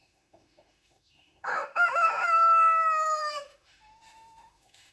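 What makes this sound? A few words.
rooster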